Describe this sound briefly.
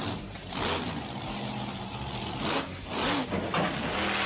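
Monster truck engine revving as the truck drives over and crushes a junk sedan.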